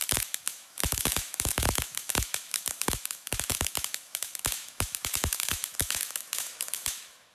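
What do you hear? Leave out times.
Consumer ground fountain firework burning.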